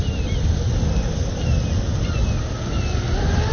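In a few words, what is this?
RC boat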